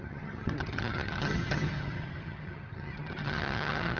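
Aerial fireworks going off: two sharp bangs about a quarter of a second apart, one and a half seconds in, with smaller pops around them, then a stretch of hissing noise near the end.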